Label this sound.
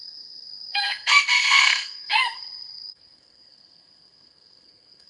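junglefowl rooster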